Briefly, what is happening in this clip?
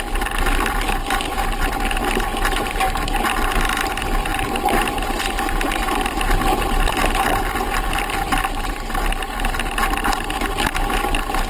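Mountain bike rolling over a gravel forest road: steady tyre noise on the loose stones, with frequent knocks and rattles as the bike goes over bumps.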